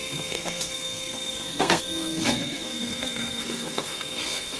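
Hands pressing and smoothing a strip of blue painter's tape onto a 3D printer's metal bed: faint rubbing with a few soft taps spread through, over a steady background hiss.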